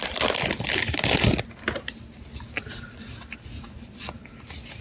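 A Pokémon TCG Generations booster pack's foil wrapper being torn open, a loud crackly tearing and crinkling for about two seconds. After that only faint rustles and small ticks of the wrapper and cards being handled.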